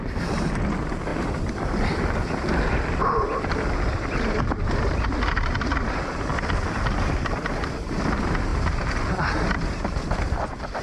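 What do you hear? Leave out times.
Wind buffeting a helmet-mounted action camera's microphone, with mountain bike tyres rolling over dirt and loose stones, and small knocks and rattles from the bike over the bumps of a downhill singletrack.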